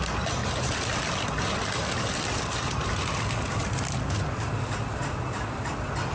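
Thin steel transformer lamination plates clicking and clinking as they are handled and pushed into the coil formers, many short sharp ticks at irregular intervals, over a steady low engine-like rumble.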